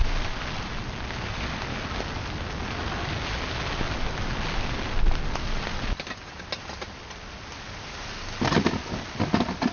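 Rain pattering on a Kelty Rhombus 4 tent while strong wind gusts buffet it, the wind's low rumble heaviest in the first half. A few short knocks and rustles come near the end.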